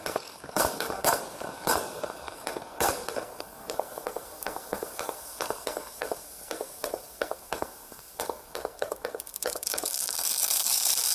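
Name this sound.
firework cake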